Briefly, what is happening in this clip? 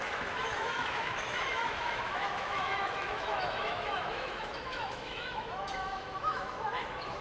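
Live sound of a basketball game in an arena: sneakers squeaking on the hardwood court and the ball bouncing, over the voices of players and crowd in a large hall.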